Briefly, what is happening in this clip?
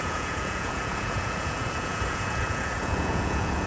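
Motorcycle engine running steadily while riding on the road, a continuous rushing noise with a thin steady whine over a low rumble.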